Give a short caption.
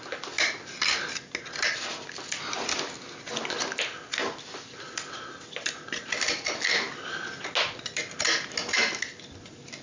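Scoop carving blade cutting into a diamond willow stick, a run of short, irregular scraping cuts and clicks as the bark and soft wood are scooped out of a diamond.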